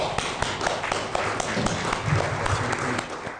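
Audience applauding, individual claps standing out, starting about a third of half a second in and fading out near the end.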